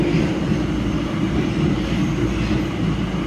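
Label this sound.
subway train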